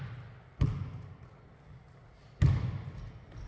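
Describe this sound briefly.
Basketball bouncing on a hardwood gym floor: four separate bounces, irregularly spaced, each ringing out in the echoing hall.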